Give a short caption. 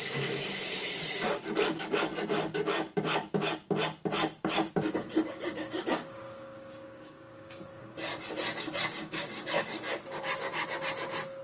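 Band saw cutting through thick reclaimed white pine, a steady run with the blade hissing in the wood.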